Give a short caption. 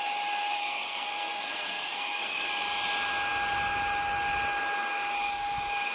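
A 550 W cordless stick vacuum running: a steady, high motor whine over rushing air as its floor head is pushed across rugs and carpet.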